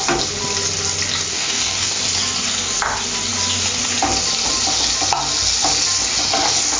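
Chopped onion sizzling as it fries in hot mustard oil in a kadai. A spatula stirring it scrapes and taps the pan every second or so.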